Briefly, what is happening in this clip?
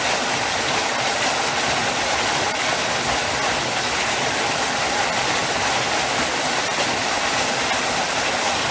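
Kegon Falls, a tall plunge waterfall, with its water falling and crashing into the basin below in a steady, unbroken rush.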